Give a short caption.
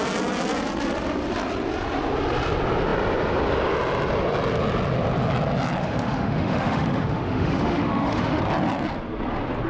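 US Navy F/A-18F Super Hornet's twin jet engines during a demonstration pass.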